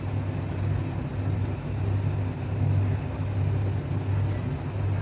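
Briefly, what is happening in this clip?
Water running steadily into a pig's lung through its windpipe in a sink, filling and swelling the lung as it is washed, with a steady low hum. A few faint drips.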